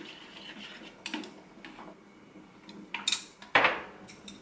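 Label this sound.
cooking pot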